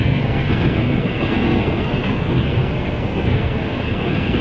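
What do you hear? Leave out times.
Double-stack container freight train passing close by at a level crossing: steady, loud noise of the cars rolling along the rails.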